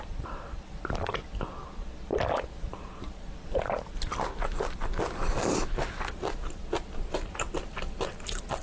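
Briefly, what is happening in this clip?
A person chewing a mouthful of kimchi with rice and seaweed: a quick, irregular run of short crunches and mouth sounds.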